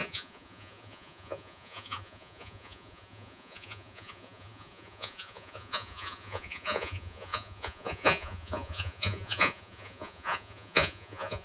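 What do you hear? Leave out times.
Chewing and eating sounds from two people eating chicken and pancit canton noodles, with forks and spoons clicking and scraping on plates now and then.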